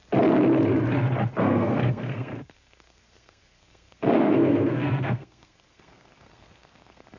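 The MGM studio logo lion roaring: three roars, the first two back to back, the last about a second and a half later.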